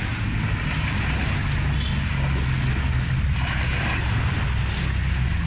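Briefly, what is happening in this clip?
Small waves washing onto a sandy shore.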